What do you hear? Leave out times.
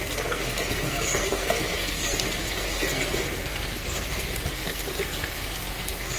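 Tiered rock waterfall pouring and splashing steadily into a koi pond, a constant trickling rush.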